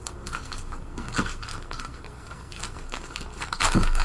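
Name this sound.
plastic packaging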